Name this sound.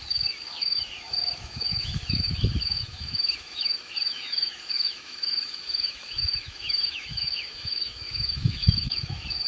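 cricket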